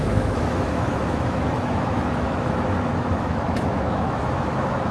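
Street traffic: a steady low rumble of vehicles on a city road, with a brief sharp click a little under four seconds in.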